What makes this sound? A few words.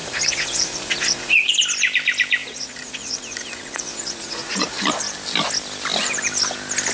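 insect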